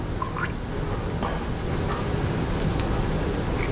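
Milk being poured from a plastic jug into a ceramic mug of Ovaltine mixture: a faint, steady pour that grows slowly louder as the mug fills, with a few small clicks.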